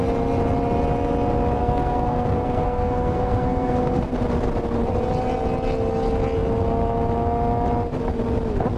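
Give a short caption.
Sport motorcycle engine running at highway cruising speed over a steady rush of wind noise.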